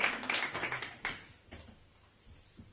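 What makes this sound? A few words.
applause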